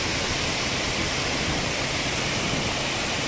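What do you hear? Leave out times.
A large waterfall's water pouring over a wide rock ledge, a steady rush of noise that holds level throughout.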